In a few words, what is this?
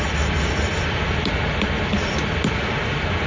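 screen taps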